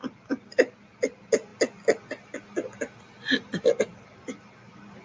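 A woman chuckling quietly, a run of short stifled laugh bursts at about three a second that fades out near the end.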